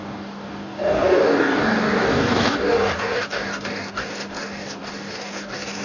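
Milling machine spindle running while a twist drill bores into a metal vise jaw block: a steady motor hum under scattered small cutting ticks, with a louder, rougher stretch of cutting from about a half to two and a half seconds in.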